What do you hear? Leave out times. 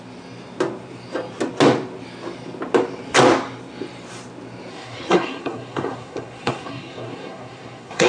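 Desktop computer case cover being fitted back onto its chassis: a run of irregular clacks, knocks and scrapes as the cover is worked down and slid into place.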